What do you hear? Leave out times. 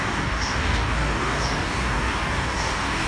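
Jet noise from an Airbus A320neo's CFM LEAP-1A turbofans as the airliner passes overhead at altitude: a steady, even roar that holds its level throughout.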